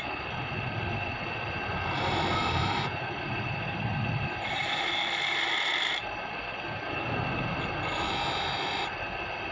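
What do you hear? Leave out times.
A motor-driven grinding wheel running with a steady whine while the teeth of a circular saw blade are ground against it one at a time.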